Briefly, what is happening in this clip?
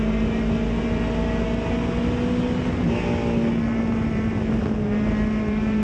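Engine of a Pony-class dirt-track race car heard from inside its cockpit, running flat out.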